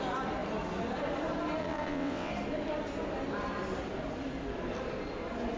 Recording of an airport ambiance.
Recorded with Zoom H4
Barcelona, Catalunya, España, 5 August 2021